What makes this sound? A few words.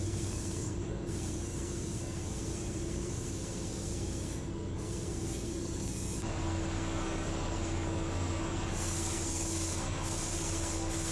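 spray gun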